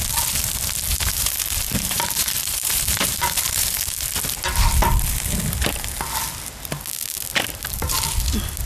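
Egg-battered jeon sizzling and crackling in oil on a large cast-iron pot-lid griddle, with a wooden spatula scraping and tapping on the pan as pieces are lifted off. A low rumble runs underneath.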